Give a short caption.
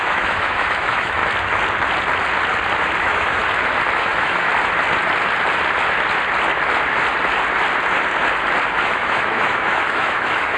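A large audience applauding steadily and without a break, a dense wash of many hands clapping at once.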